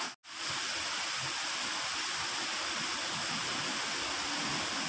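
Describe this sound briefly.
Steady rush of water from an ornamental rock waterfall pouring into a shallow garden pond.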